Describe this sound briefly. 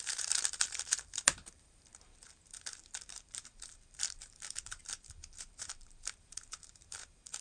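3x3 speedcube being turned by hand in a speedsolve: a quick run of plastic layer-turn clicks, thickening into two stretches of fast, continuous rattling turns.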